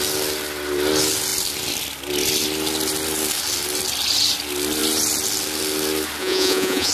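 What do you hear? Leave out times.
Kawasaki TJ45 two-stroke brush cutter engine running at high speed.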